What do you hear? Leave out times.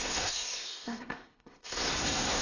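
DeWalt 20V cordless angle grinder cleaning up the freshly cut edges of a painted sheet-metal patch plate.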